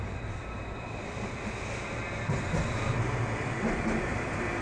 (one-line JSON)
{"title": "Smithfield, Dublin, Ireland", "date": "2011-07-18 12:03:00", "description": "A public square in Dublin, Smithfield, that is supposed to be a quiet space, but is constantly under construction. Teenagers from the are that I have worked with have no memory of this square without the sounds of construction.", "latitude": "53.35", "longitude": "-6.27", "altitude": "21", "timezone": "Europe/Dublin"}